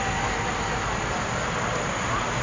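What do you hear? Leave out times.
Steady outdoor background noise picked up by a phone's microphone while walking: a low rumble under a constant high hiss.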